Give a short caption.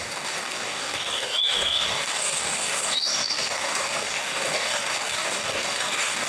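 Water trickling steadily along a small channel in sand, with birds chirping in short bursts a few times.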